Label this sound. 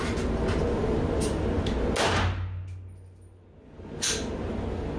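gunshot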